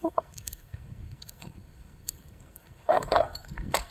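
A mini pizza's crust being cut on a wooden cutting board with a utensil and a pizza-cutter wheel. There are scattered scrapes and clicks, a denser stretch of cutting about three seconds in, and two sharp clicks near the end.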